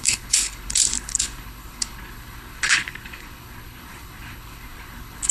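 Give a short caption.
Boiled crab body being broken into small pieces by hand: a scattered series of short, quiet cracks and snaps of shell and cartilage.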